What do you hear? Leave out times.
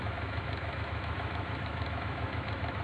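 Vehicle engine idling and running at crawling speed in slow stop-and-go traffic, a loud steady low throb heard from on board the vehicle it powers.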